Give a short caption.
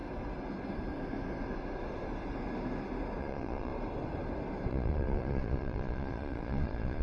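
Passenger coaches of a Russian Railways train rolling past on the track.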